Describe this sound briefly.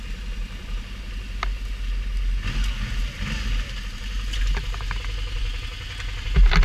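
Motorcycle engine idling and running at walking pace, with scattered sharp clicks and knocks.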